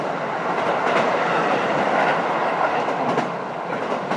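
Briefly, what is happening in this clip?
Interior running sound of a KiHa 54 diesel railcar under way, heard from the seat over the engine with a window slightly open: a steady rumble of engine and running gear, with irregular clicks as the wheels pass over rail joints.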